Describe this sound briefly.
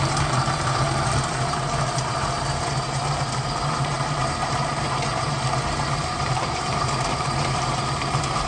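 Breville BCG-6500XL conical burr coffee grinder's small electric motor running steadily, grinding beans through the cone burrs.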